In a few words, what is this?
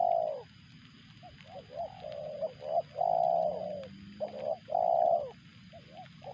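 dove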